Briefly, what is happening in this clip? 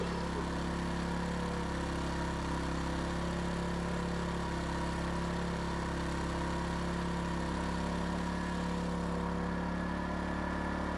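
Erayak 4500PD inverter generator running steadily on propane under about 2,160 W of load while it charges an electric car.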